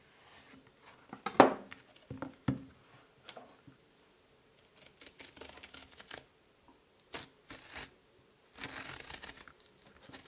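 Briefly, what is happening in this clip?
A metal spoon scraping the soft flesh out of halved zucchini on a wooden cutting board, in many short, irregular scraping strokes.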